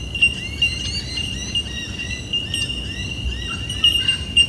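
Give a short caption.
Australian bush ambience: many small birds chirping and twittering over a steady, high-pitched insect drone, with a low rumble underneath.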